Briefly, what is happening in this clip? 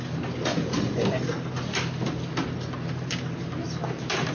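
Classroom room tone: a steady low hum under scattered light clicks and knocks and faint murmuring.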